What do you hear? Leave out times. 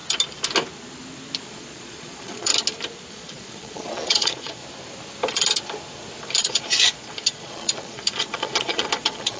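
Craftsman socket ratchet clicking in repeated short bursts of quick clicks as it is worked back and forth, loosening the oil filter with a cap-type filter wrench.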